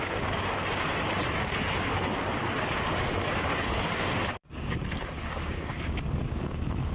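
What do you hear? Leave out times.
Steady rush of wind over the microphone, with engine and road noise from a motorcycle riding along a highway.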